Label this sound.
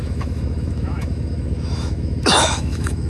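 throat clearing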